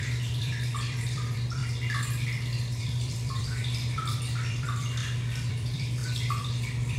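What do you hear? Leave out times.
Aquarium filter running: a faint steady low hum with light, irregular trickling and dripping of water.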